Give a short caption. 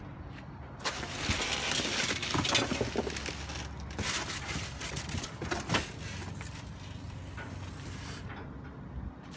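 Cardboard boxes, plastic bags and foam sheets being rummaged through and shifted inside a metal dumpster.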